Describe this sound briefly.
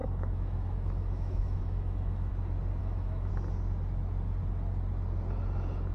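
Steady low rumble throughout.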